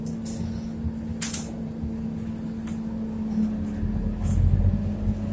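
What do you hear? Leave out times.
Scania K230UB city bus heard from inside the passenger cabin while driving.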